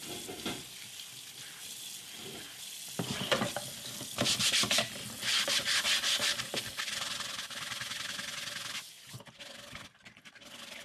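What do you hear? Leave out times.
Ribbed aluminium housing cover of a Bosch GSH 5 E demolition hammer being scrubbed by hand with an abrasive pad.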